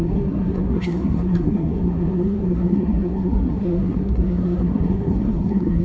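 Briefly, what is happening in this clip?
Steady cabin noise inside an Airbus A320-214 while it taxis after landing: an even, low drone of the CFM56 engines and cabin air, with a thin steady whine. There are a few faint clicks along the way.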